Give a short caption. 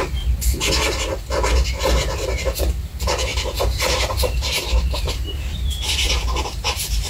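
Felt-tip paint marker writing on sketchbook paper: faint scratchy strokes coming in short runs with brief pauses.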